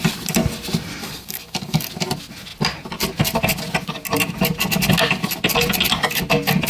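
Wrenches working the last bolt of a VW Golf 5's rear brake caliper: light metallic clicks, ticks and scrapes of steel on steel, scattered at first and quickening into a fast run of clicks from about five seconds in.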